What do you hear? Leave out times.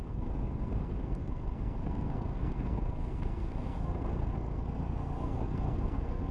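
Motorcycle riding at steady road speed: the engine running under a heavy, constant rumble of wind on the microphone.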